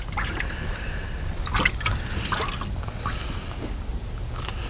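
Light water trickling and dripping, with a few small clicks and knocks.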